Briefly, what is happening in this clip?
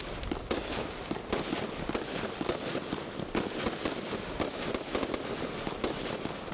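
A 'Fireworks Crazy' Cat 3 combination Roman candle barrage firing.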